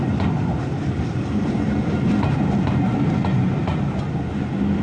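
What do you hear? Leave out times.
BR Standard Class 9F steam locomotive 92134 moving slowly on the track with a hiss of steam.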